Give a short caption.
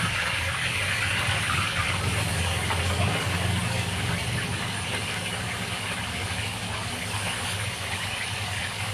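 Whole fish frying in hot oil in a wok.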